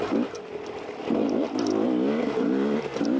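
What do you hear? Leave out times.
Husqvarna WR 300 single-cylinder two-stroke dirt bike engine revving up and down over and over while riding a rough trail, with scattered sharp knocks and clatters.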